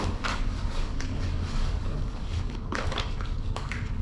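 Plastic Easter eggs and candy wrappers being handled on a table while the eggs are filled with candy and paper money: scattered light clicks and rustles.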